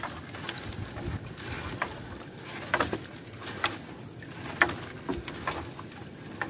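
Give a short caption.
Scattered, irregular short knocks and taps over a steady low hum, as a gill net with fish in it is hauled into a small fishing boat by hand.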